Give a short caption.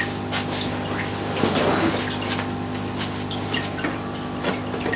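Aquarium water trickling and dripping in small irregular ticks over a steady low hum, as from a tank's filter or pump running.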